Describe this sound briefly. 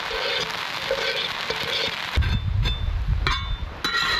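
Pancake batter sizzling steadily on a hot steel campfire griddle plate, which the cook thinks is too hot.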